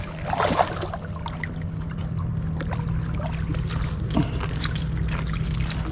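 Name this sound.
water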